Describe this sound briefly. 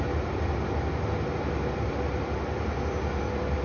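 Cabin noise inside a New Flyer XD40 diesel city bus.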